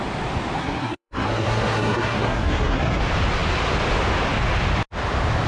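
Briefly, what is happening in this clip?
Sea surf on a sandy beach: small waves breaking and washing up over the sand in a steady wash of water noise.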